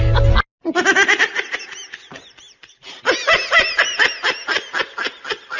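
High-pitched laughter in quick repeated bursts, starting about half a second in after a short break, and densest in the second half.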